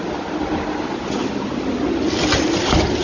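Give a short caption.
Plastic wrapping and cardboard packaging being handled and rustled while vacuum-cleaner parts are taken out of their box.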